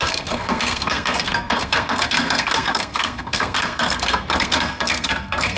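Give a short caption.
Hand socket ratchet clicking in quick runs as a nut on a UTV's lower suspension arm is turned.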